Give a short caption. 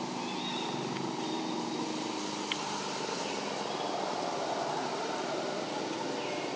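Motor traffic.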